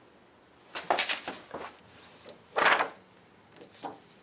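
Short rustles and clicks of a paper banknote and a paper certificate changing hands, with a cluster about a second in and the loudest rustle near three seconds.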